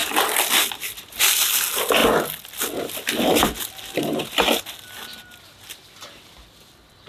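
Aluminium foil crinkling and rustling in irregular bursts as hands press and tuck it down over a roasting tray, stopping about five seconds in.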